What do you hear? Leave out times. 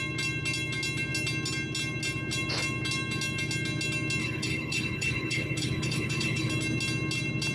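Level crossing bell ringing rapidly as a long iron-ore freight train approaches.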